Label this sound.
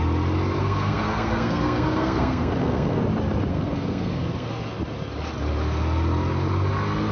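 vehicle engine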